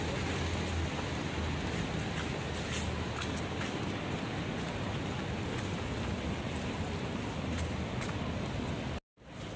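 Steady rain on a wet city street: an even hiss with a low traffic hum beneath and a few faint ticks. The sound cuts out abruptly for a moment near the end.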